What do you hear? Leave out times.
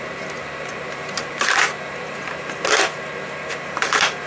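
Custom 3x3x2 Rubik-type puzzle with ABS plastic pieces being twisted layer by layer.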